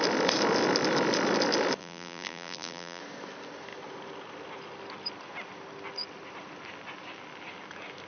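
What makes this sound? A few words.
model steam boat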